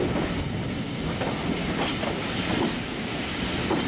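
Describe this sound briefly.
Railway carriage riding on a moving train, heard from the carriage window: wheels clicking over rail joints in a quick, regular clickety-clack over the running noise.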